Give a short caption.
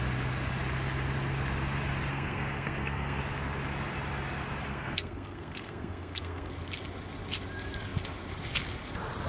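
Outdoor ambience of a snowy town, changing in blocks as the shots change: a steady low hum.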